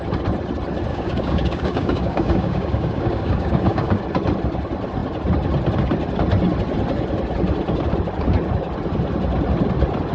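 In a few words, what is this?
steam locomotive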